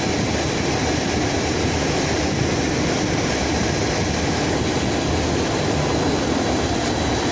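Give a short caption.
Industrial fume-extraction system running, its exhaust fans giving a steady mechanical rumble and rush with a faint high whine over it.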